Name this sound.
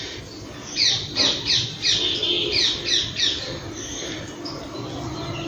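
bird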